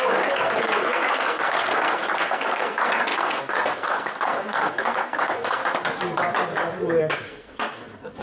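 A group of people clapping their hands in quick, uneven applause, with voices mixed in. The clapping dies away about seven seconds in, two sharp clicks follow, and then there is talking.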